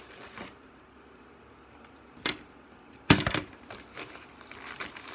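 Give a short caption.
Packaging crinkling and rustling as a mailed package is unwrapped by hand, with several sharp knocks.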